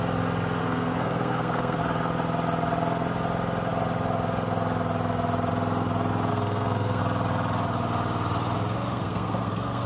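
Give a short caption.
Engine of a FORT Alien HY 5.2 tracked mini dumper running steadily while it is driven over muddy ground, its pitch shifting a little now and then.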